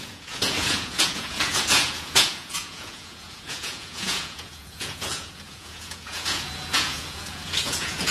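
Shoe-factory production line: irregular sharp metallic clanks and knocks from the metal molds and machinery, over a low machine hum that grows stronger about six and a half seconds in.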